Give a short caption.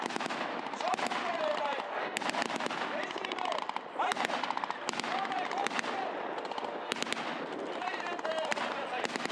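Vehicle-mounted machine gun on a Type 96 wheeled armoured personnel carrier firing blanks in repeated short bursts of rapid shots.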